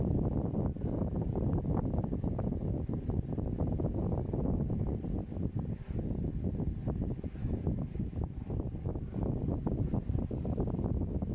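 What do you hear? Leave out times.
Steady low rumbling air noise buffeting the phone's microphone.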